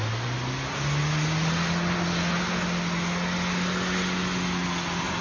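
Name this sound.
off-road vehicle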